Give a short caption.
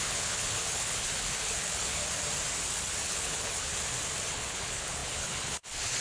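Oil sizzling steadily around an egg frying sunny-side up in a small wok.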